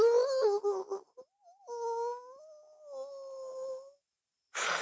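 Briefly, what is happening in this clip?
A man moaning and whimpering in long, wavering cries, each set off by a sharp gasping breath.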